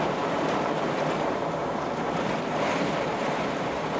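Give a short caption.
Gale-force storm wind and heavy rain.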